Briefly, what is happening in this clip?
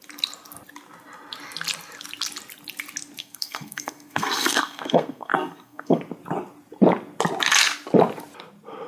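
Wet spoon-and-liquid sounds from a bowl of spicy jjamppong broth as rice is mixed into the soup.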